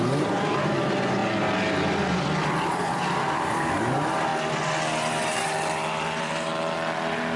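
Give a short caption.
A pack of IMCA Sport Compact race cars' four-cylinder engines running hard at racing speed, their engine notes overlapping.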